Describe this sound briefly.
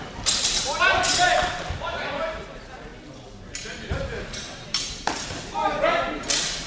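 Steel fencing swords striking each other in a HEMA bout.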